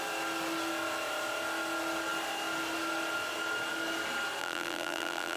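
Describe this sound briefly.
G-well Ventus Aqua Pro cordless wet-dry floor cleaner switching on.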